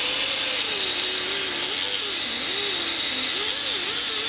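Air-powered die grinder with a small abrasive disc grinding the edge of an aluminium radiator: a steady loud hiss with a whine that wanders up and down in pitch.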